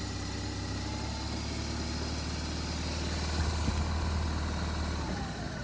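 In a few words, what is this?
motorcycle engine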